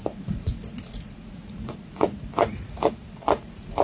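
Eurasian eagle-owl feeding on raw meat, its beak crunching and snapping: a run of sharp clicks, five loud ones about two a second in the second half, after fainter ticks and rustling.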